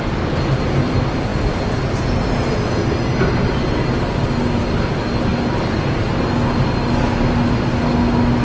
The Squaire, Frankfurt (Main) Flughafen - walking in the hall
Frankfurt airport, the Squaire business area, walking through the hall down to the ICE station
(Sony PCM D50, Primo EM172)
19 July 2019, 16:50